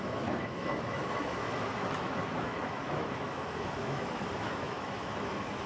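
Manx Electric Railway open crossbench electric tram rolling past close by: a steady rumble of wheels on rail with light clicks, and a faint high whine throughout.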